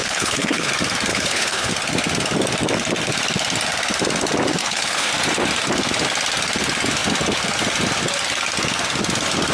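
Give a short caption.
Small fishing-boat engines running steadily amid waves breaking in rough surf.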